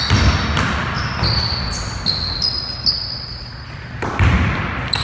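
A basketball bouncing on a hardwood gym floor, with high sneaker squeaks in the middle and several sharp thuds near the end.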